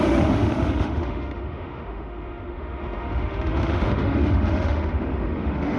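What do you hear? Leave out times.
Military fighter jet flying past.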